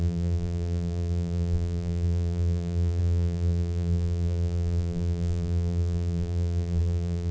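A steady low machine hum with several fixed tones under a faint hiss, unchanging throughout.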